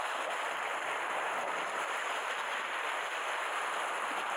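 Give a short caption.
Seawater washing over and around shore rocks: a steady, even rush of small waves breaking and draining.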